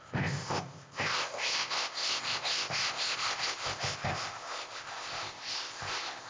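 A cloth wiping chalk off a blackboard: quick back-and-forth rubbing strokes. It starts with a bump about half a second in and stops just before the end.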